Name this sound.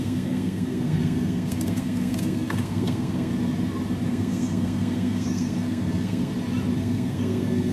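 engine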